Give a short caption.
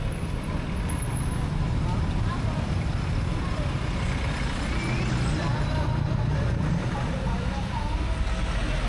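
Busy city street traffic passing close by: motorcycle and car engines running past on a wet road, with a horn sounding now and then.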